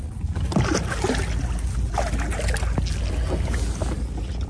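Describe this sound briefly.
Hooked fish splashing at the surface as it is scooped into a landing net, over a steady low wind rumble on the microphone.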